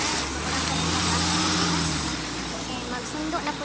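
Articulated city bus driving past close by and pulling away, its engine hum and road noise loudest about one to two seconds in, then fading as it moves off.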